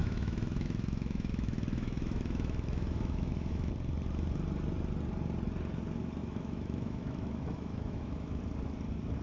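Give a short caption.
Honda Beat scooter's small single-cylinder engine running as it moves through traffic, with road and wind noise and other motorcycles, cars and a truck close by. The noise is steady.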